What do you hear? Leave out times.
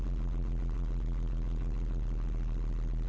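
Western Star semi truck's diesel engine running loudly inside the cab, a steady low drone.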